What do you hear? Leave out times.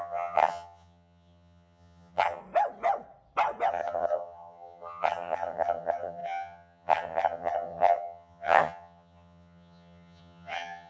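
Pug barking in repeated bouts of several quick barks, with short pauses between bouts, at a person teasing it.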